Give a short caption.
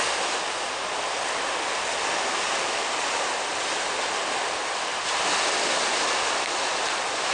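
Steady hiss of sea surf washing onto a sandy beach, an even wash with no separate wave crashes, swelling and easing a little now and then.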